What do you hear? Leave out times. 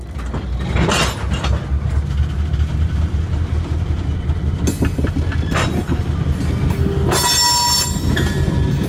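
Train of old whale belly covered cement hopper cars rolling slowly on the rails, a low rumble growing louder with scattered sharp knocks from the wheels.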